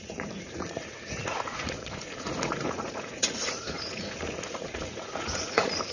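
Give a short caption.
Curry broth boiling in a pan, a steady bubbling, with scattered clicks and knocks of a utensil against the pan.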